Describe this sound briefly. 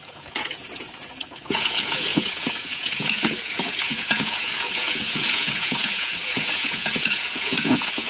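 Liquid in a metal cooking pot with scattered clicks and knocks of a utensil against the pot.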